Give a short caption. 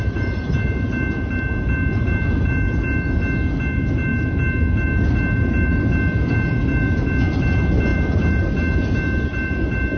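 Loaded double-stack intermodal well cars of a freight train rolling past at close range: a steady low rumble of steel wheels on rail, with steady high ringing tones over it.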